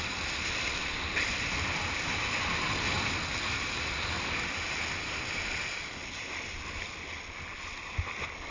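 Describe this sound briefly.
Wind buffeting the microphone over a steady rush of water as a kiteboard planes across the sea, with spray hissing off the surface.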